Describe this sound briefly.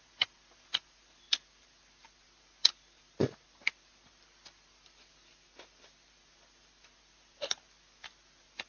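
Close-miked chewing of braised meat.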